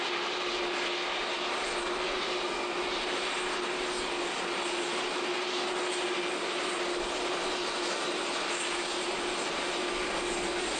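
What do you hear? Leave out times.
Boeing 747-8 freighter's four GEnx turbofans running steadily at taxi power as the jet rolls past, a broad jet roar with a steady hum and a faint high whine over it.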